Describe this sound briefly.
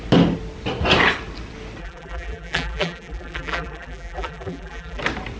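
Hands handling a laptop's plastic casing and small parts on a desk: scattered clicks, taps and knocks.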